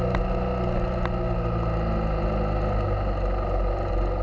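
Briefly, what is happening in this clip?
Suzuki DR650's single-cylinder four-stroke engine being ridden hard.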